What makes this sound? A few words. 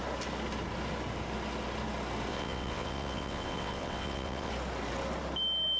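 telehandler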